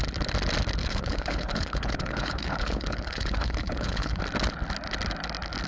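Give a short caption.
Wind buffeting the microphone of an action camera on a moving mountain bike: a loud, steady rumble.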